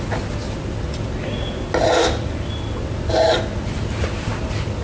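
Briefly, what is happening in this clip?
A large kitchen knife cutting through a round of croissant dough, the blade scraping against the table under it.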